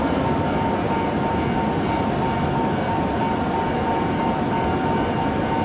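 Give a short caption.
JR 383 series electric train at the platform, giving a steady noise with a constant high whine.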